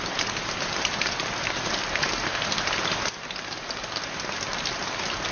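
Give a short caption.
Steady rain.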